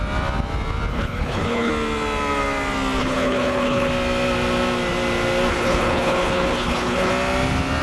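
Yamaha MT-09's inline three-cylinder engine running steadily under way, heard through its quiet exhaust. Its pitch dips and picks up again about one and a half seconds in, then eases slowly down and rises a little near the end.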